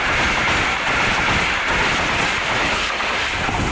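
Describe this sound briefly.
Diesel-hauled passenger train running close by: a loud, steady rush of locomotive and wheel noise.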